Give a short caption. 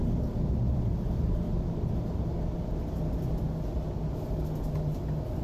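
Hong Kong Light Rail car running, heard from inside: a steady low rumble of wheels on track with a motor hum.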